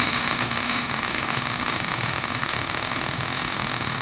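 MIG (gas metal arc) welder's arc burning steadily as a bead is laid on steel, a dense, even hiss. The welder is set way too hot for the job.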